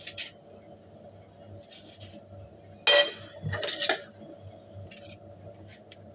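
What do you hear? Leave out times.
Cucumber being peeled with a small blade over a ceramic plate: a few faint scraping strokes.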